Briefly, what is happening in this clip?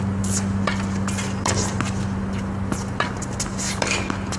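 Tennis balls being struck by a racket and bouncing on a hard court.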